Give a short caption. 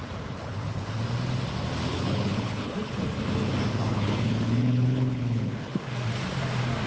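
Jeep Grand Cherokee engine revving as the SUV churns through a flooded mud pit, its wheels spinning and throwing mud and water. The engine note rises and falls several times.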